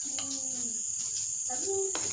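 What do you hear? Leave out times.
Steady high-pitched chirring of crickets.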